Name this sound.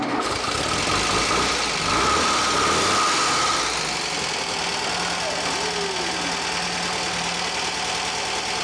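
car engine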